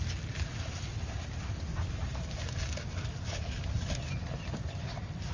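Hands handling raw whole chickens and pushing green stalks into their cavities, giving soft rustles and a few light clicks over a steady low rumble.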